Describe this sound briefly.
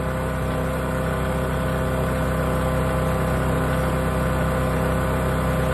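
Mini wood chipper's small gas engine running steadily.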